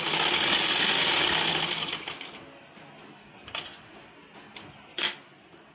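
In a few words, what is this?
sewing machine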